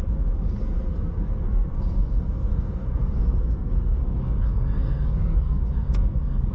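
Car driving: a steady low rumble of engine and tyre noise, with a faint steady hum and a single sharp click late on.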